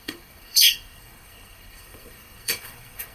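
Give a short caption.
Ladle clinking against a cooking pot while stirring soup: four short sharp clinks.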